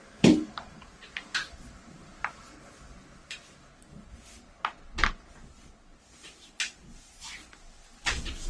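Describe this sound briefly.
Back cracking under a masseuse's feet: irregular sharp pops and clicks from the spine and rib joints as she stands and presses on the back.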